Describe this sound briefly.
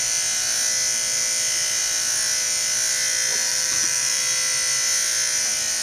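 Electric dog grooming clippers running with a steady motor hum and high buzz.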